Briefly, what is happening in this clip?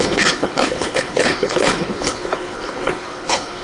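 Irregular small clicks and taps.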